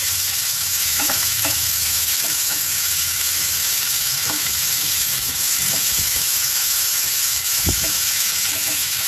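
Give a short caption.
Chopped onions frying in hot oil in a steel pan, a steady sizzle, stirred with a wooden spatula that knocks against the pan a few times.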